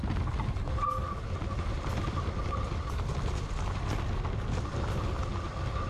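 Electric mountain bike riding over a leaf-covered dirt trail: a steady rumble of tyres and wind on the microphone, with the motor's wavering whine and scattered clicks and rattles of the bike over bumps.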